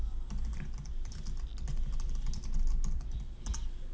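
Computer keyboard typing: a quick, irregular run of key clicks as a terminal command is entered.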